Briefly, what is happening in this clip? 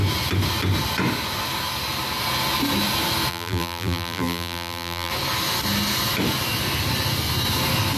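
Slide-hammer dent puller knocking as it pulls a dent out of an auto-rickshaw's rear body panel.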